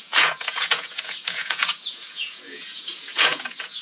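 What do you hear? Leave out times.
Irregular clicks, clinks and short scrapes of hand tools and metal brake caliper parts being handled and worked on, with a dozen or so sharp knocks spread out between quiet gaps.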